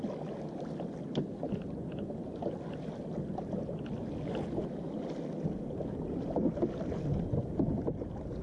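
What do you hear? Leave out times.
Sea water lapping and splashing around a small wooden rowing boat as a wet net is hauled aboard, with many small splashes and knocks scattered through a steady low wash of water and wind.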